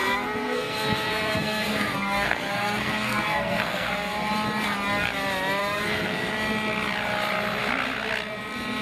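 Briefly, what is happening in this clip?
A Wiplash Gasser RC helicopter flying under power, its petrol engine and roughly 1.7 m rotor running steadily.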